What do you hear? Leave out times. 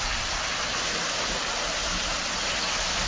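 Water spilling and splashing over an old mill waterwheel, a steady rushing hiss that grows slightly louder.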